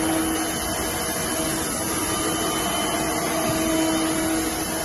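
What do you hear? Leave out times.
CNC milling machine spindle running while end mills and a ballnose cutter mill model board, a steady cutting noise over a high whine.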